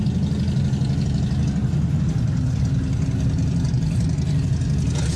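Motorcycle engine running loud and steady, with a low, rapid, uneven beat.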